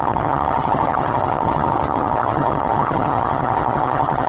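Royal Enfield Himalayan's single-cylinder engine running steadily at low speed on a loose gravel track, with light clatter and rattles from the bike over the stones.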